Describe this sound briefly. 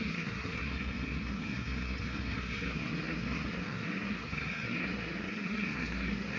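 Yamaha R1 sport bike's inline-four engine running steadily under way, over a constant rush of noise.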